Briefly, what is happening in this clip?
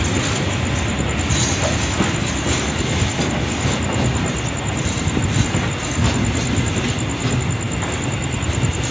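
A diesel-hauled train running past on the rails, a steady rumble of wheels on track with a few faint clicks.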